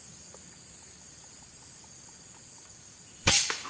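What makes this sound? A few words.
air rifle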